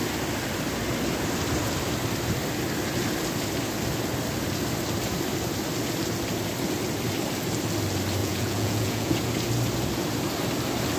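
Torrential rain pouring down, a dense steady hiss of rain hitting the street and surrounding surfaces.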